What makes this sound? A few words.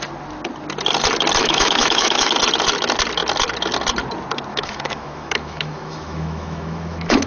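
sewing machine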